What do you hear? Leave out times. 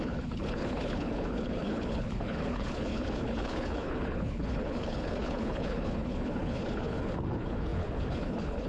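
Steady wind rushing over the camera microphone together with mountain bike tyres rolling over a dirt-and-gravel trail, an unbroken loud rumble with no letup.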